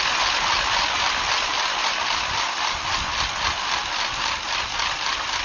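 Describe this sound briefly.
Many wooden ratchet rattles (kereplő) cranked together by a group of boys: a dense, continuous clattering of wooden clappers, the Holy Week noise sounded in place of the silent church bells. It grows gradually quieter.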